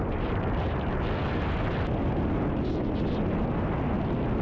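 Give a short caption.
Loud, constant wind buffeting the microphone, mixed with the rush and splash of a kiteboard planing through choppy water.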